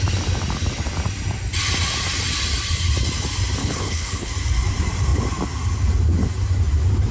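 Freight train cars rolling past close by: a steady low rumble of wheels on rail with irregular clicks and clunks from wheels and couplers. A steady hiss comes in about one and a half seconds in.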